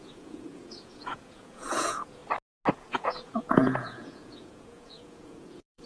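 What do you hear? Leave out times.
A flying insect buzzing faintly near the phone.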